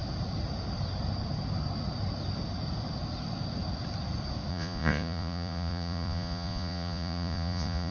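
A steady high-pitched insect drone over a low, even background rumble, with a single sharp click about four and a half seconds in.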